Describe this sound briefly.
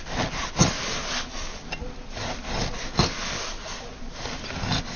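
Knife cutting between the ribs of a rack of goat ribs on a wooden table.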